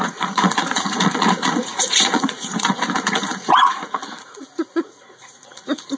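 Brittany puppy snuffling and rooting about for a bug, with one short rising yip a little under four seconds in, the loudest sound; after it only a few faint scuffles.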